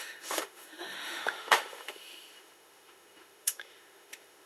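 Hand tools and brushes knocking and clattering against each other and the table as they are picked out of a tray: a few sharp knocks in the first two seconds, the loudest near two seconds in, then two fainter clicks near the end.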